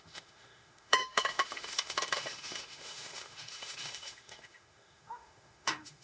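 Aluminium deep-fryer basket of fries clanking on the pot: a sharp ringing metal knock about a second in, followed by a few lighter rattles. Fries are then tipped into a glass bowl and the empty basket is set back on the pot with another clank near the end.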